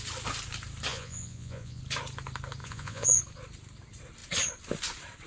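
Hunting dogs giving a few short cries, the loudest about three seconds in, with some scuffling.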